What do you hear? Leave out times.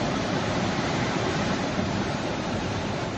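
Swollen river in flood rushing past, a steady, dense noise of fast-moving muddy water.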